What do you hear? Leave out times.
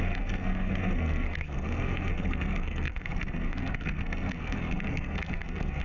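Pit bike's small single-cylinder engine revving up and down continuously as it is ridden around a dirt motocross track, heard from a camera mounted on the bike, with heavy low rumble throughout.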